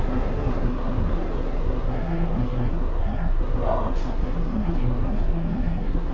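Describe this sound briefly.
City street ambience: a steady rumble of traffic with passers-by talking.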